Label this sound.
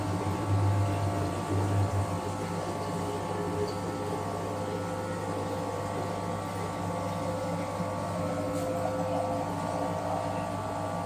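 moka pot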